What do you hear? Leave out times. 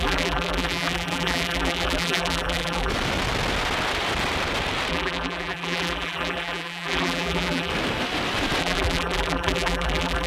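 Onboard a 125cc two-stroke racing kart at speed: the engine running hard under heavy, distorted wind buffeting on the microphone.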